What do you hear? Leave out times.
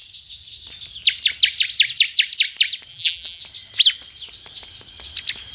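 Bar-winged prinia (ciblek) singing.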